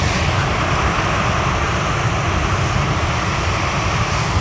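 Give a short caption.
Steady roar of sea waves breaking and washing over rocks, with a heavy low rumble underneath.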